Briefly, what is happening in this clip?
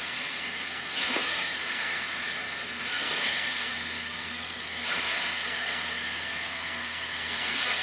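Band saw running steadily while its blade cuts small wooden blocks fed through a wooden template.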